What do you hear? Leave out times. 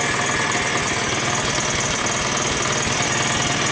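Honda Monkey mini bike's small single-cylinder engine idling steadily.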